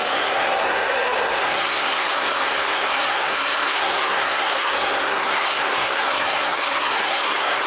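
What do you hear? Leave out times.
Quadcopter drone's electric motors and propellers, heard from its on-board camera: a steady whirring hiss with a faint whine whose pitch shifts now and then as the motors change speed.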